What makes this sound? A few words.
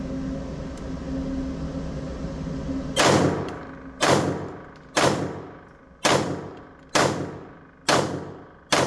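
rifle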